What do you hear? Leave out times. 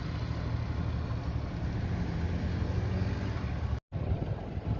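Vehicle engine running with road noise, heard from the moving vehicle.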